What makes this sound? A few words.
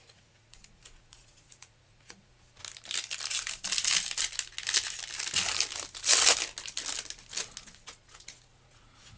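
card pack wrapper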